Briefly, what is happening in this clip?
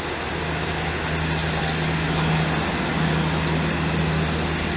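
Airbus A330-900 airliner's two Rolls-Royce Trent 7000 turbofans running with a steady low hum as the jet taxis and turns on the runway.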